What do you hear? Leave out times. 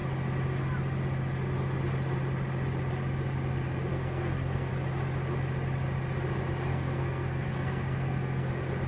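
Steady rumble of a moving train heard from aboard a passenger car, with a constant low drone underneath that does not change.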